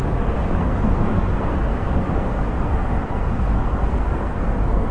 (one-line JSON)
{"title": "Binckhorst, Den Haag - Little Bird", "date": "2012-02-06 18:59:00", "description": "A little bird practicing his diving skills in the cold water between several pieces of floating blocks of ice.\nRecorded using a Senheiser ME66, Edirol R-44 and Rycote suspension & windshield kit.", "latitude": "52.06", "longitude": "4.34", "altitude": "1", "timezone": "Europe/Amsterdam"}